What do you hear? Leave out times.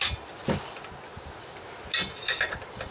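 Scattered sharp metallic clicks and clinks of a wrench and socket on the clutch pressure-plate bolts as they are torqued up to 25 lb ft, some in quick pairs.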